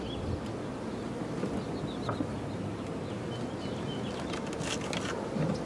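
Honeybees from a package buzzing steadily as their box is set down into a top bar hive, with a single sharp knock about two seconds in and a few softer knocks near the end.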